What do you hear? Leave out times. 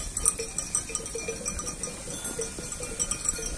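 Bells on grazing sheep clinking faintly and irregularly as the flock moves about.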